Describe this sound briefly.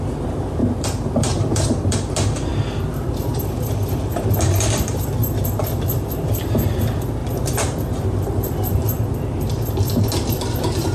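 Wire whisk clicking rapidly against a stainless steel bowl as a thick egg-white and coconut-flour batter is whisked.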